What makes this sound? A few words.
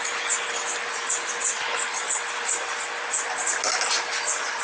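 screw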